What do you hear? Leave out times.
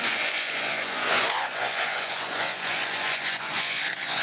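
Engines of several 300- and 450-class racing quads (ATVs) running around a dirt motocross track, the engine note rising and falling as the riders throttle on and off.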